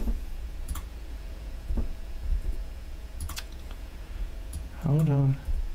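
A handful of separate computer mouse clicks, spaced a second or so apart, with a short hummed vocal sound from a man near the end.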